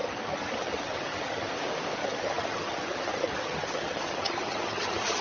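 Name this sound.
rustling leaves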